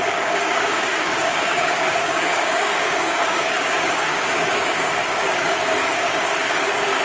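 Reverse osmosis plant running: a steady mechanical drone from its pumps, with a constant mid-pitched whine over an even hiss.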